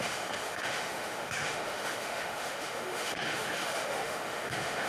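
Futnet ball in a rally: a string of sharp slaps as it is kicked and bounces on the hard court, irregularly spaced, the loudest about three seconds in.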